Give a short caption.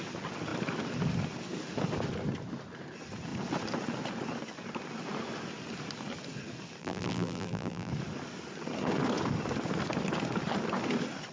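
Santa Cruz Bronson mountain bike descending a dirt forest singletrack: the knobby tyres roll and crunch over dirt and roots, and the bike rattles and knocks over bumps.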